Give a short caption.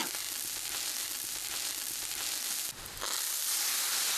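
Food sizzling in hot oil in a large iron wok.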